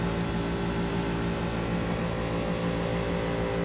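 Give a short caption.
Steady electrical hum made of several tones, with a faint high whine, from the high-voltage supply lighting a krypton-filled luminous glass sculpture.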